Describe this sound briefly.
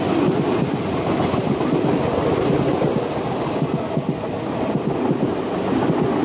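Tobu Tojo Line electric commuter train passing close by, its wheels clacking over the rail joints in an irregular run of knocks over a steady rumble as the cars go past.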